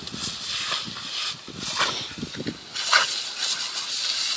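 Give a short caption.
Garden hose spray nozzle hissing while a dog bites and laps at the jet of water.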